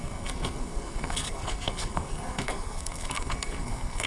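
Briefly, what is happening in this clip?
A dog moving about right against a phone's microphone: fur brushing over it, with scattered sharp clicks and scrapes.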